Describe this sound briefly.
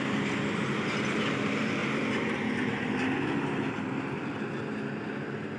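Diesel engines of heavy ten-wheeler dump trucks running as the trucks drive by, the engine note wavering up and down.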